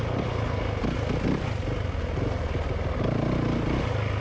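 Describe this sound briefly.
Yamaha YZ450F dirt bike's single-cylinder four-stroke engine, revving up and down again and again as it is ridden hard through tight trail sections.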